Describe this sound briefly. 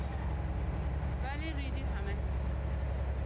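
Steady low rumble of a moving vehicle heard from inside it, through a phone's live-stream audio.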